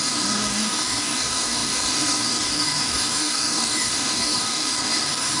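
KitchenAid stand mixer motor running at a steady speed with a constant whine and hiss, cutting cold butter into the flour mixture until it forms pea-sized crumbs.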